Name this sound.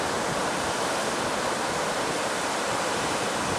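ocean surf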